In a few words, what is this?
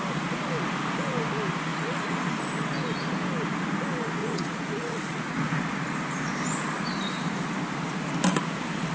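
ambience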